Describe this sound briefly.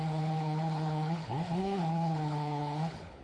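Chainsaw cutting at the base of a dead tree being felled.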